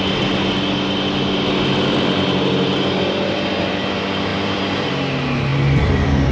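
A machine motor running steadily with a high whine. A deeper rumble joins near the end.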